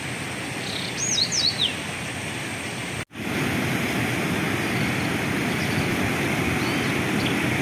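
Steady outdoor background noise with a bird giving a few quick whistled chirps about a second in. The background breaks off for an instant about three seconds in and comes back a little louder, with a faint bird call near the end.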